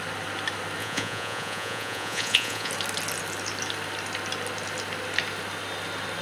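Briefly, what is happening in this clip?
Raw-banana koftas deep-frying in hot oil: a steady sizzle with scattered small pops and crackles.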